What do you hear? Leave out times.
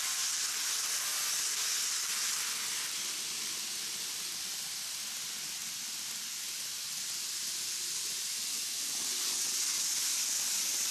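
N-gauge model electric trains running on track.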